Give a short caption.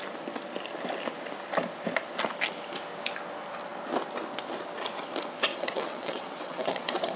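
Close-miked chewing of a mouthful of Samyang spicy stir-fried ramen noodles, with many small wet mouth clicks and smacks.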